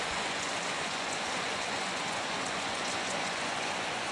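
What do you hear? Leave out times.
Heavy rain pouring on open ground.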